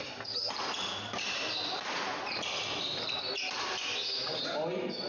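Badminton doubles rally: rackets strike a shuttlecock several times, each hit sharp and echoing in a large hall, with voices and players' calls around it.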